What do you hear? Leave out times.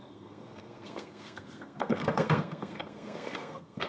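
Glass jars and bottles knocking and clinking against each other and the plastic refrigerator door shelf as they are moved in and out, in a series of separate clatters.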